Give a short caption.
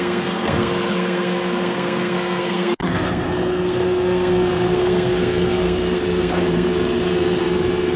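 iRobot Roomba Combo j5+ robot vacuum running: a steady motor hum with a whine.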